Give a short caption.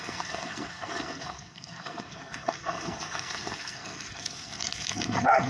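Dogs swimming and wading in a shallow river, water sloshing and splashing around them.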